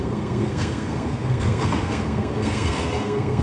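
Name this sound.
vehicle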